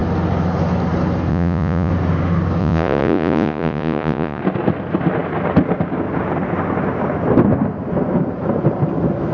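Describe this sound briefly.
Severe thunderstorm: heavy rain and strong gusting wind, with a low rumble throughout.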